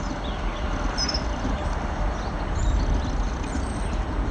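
A few short, high bird chirps, the clearest about a second in, over a steady low rumble in quiet open countryside.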